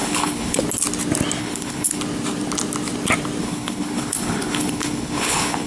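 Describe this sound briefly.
Handling noise: scattered clicks, knocks and crinkles as a padlock is lifted out of its plastic blister-pack tray and a steel tension wrench and pick are set into its keyway.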